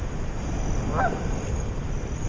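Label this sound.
goose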